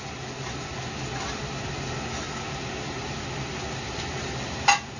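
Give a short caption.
Steady low hum and hiss of a wok over a lit gas burner while rice is scraped out of a pot into it.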